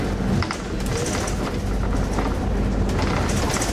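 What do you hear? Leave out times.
Bus on the move, heard from inside the cabin. A steady engine drone and low road rumble run throughout, with frequent light rattles and clicks.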